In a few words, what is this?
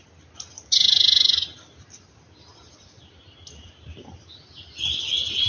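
songbird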